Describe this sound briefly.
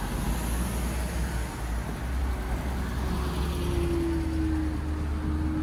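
Road traffic going by on a city street.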